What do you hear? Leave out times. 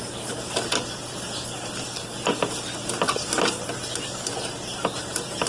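Scattered small clicks and taps of plastic parts being handled while a screw is put into the egg turner's housing, irregular and fairly faint, over a steady low hum.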